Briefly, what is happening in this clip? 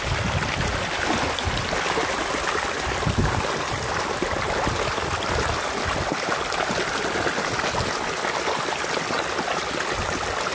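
Running water, a steady rushing and trickling.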